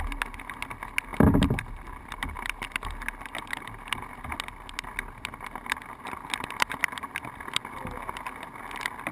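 Irregular small clicks and taps of an angler's gear and hands against a canoe, picked up through the canoe itself. One dull thump comes about one and a half seconds in, over a faint steady hiss.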